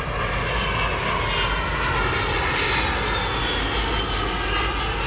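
Low-flying airshow aircraft passing over, its engine noise loud and steady, with a pitch that slowly shifts as it goes by.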